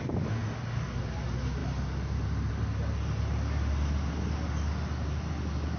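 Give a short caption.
Steady engine drone and road noise of a moving bus heard from inside.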